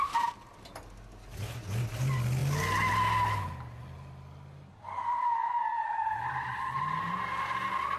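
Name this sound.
RC car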